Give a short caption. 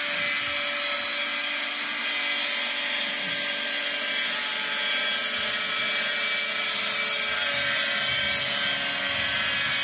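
A machine running steadily, a hiss with a steady whine that PANN places among power tools.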